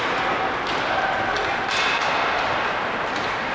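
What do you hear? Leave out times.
Ice hockey play in an arena: a steady wash of skates, sticks and crowd chatter, broken by about five sharp knocks and thuds of puck, sticks and boards.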